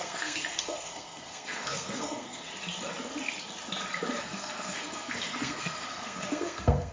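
Water running steadily from a tap into a sink, with a single thump near the end.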